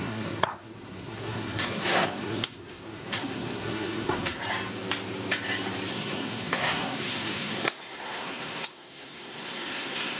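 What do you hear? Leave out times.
Udon noodles with offal and vegetables sizzling on a flat steel teppan griddle while metal spatulas scrape and clack irregularly against the hot plate, tossing the noodles. A steady low hum runs underneath.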